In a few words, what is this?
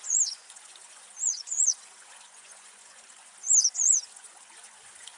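songbirds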